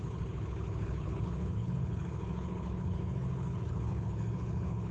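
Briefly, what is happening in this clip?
Ultra4 rock-racing car's engine revving hard in repeated bursts, pitch rising and falling as it is throttled over boulders.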